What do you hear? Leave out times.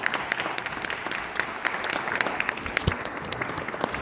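Concert audience applauding.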